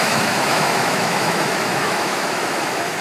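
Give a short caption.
Ocean surf breaking over shoreline rocks and washing onto sand.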